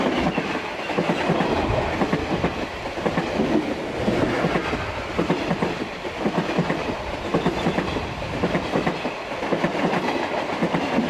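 Electric commuter train passing close by, its wheels clattering over the rail joints in many quick, irregular clicks over a loud rushing rumble.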